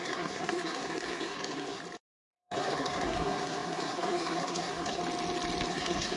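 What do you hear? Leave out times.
Model-B7 stand mixer running at a steady speed, its wire whisk beating sponge cake batter in a stainless steel bowl, with an even motor whine.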